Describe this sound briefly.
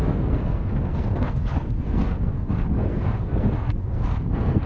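Wind buffeting a rider-mounted camera's microphone as a horse gallops, with the horse's hoofbeats thudding irregularly underneath.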